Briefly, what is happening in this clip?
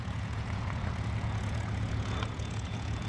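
Packard V-1650 Merlin V-12 engines of P-51D Mustangs running at low power while taxiing, a steady low engine note with propeller noise.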